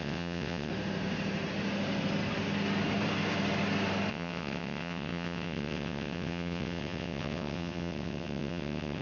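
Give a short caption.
Kodiak truck's engine and road noise.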